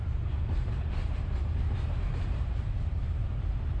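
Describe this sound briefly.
Freight train of container wagons rolling past, a steady low rumble with the clack of wheels over rail joints.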